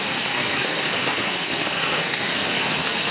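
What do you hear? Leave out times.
Hairdryer blowing steadily over a wet watercolour painting to dry it, with a faint high whine from its motor.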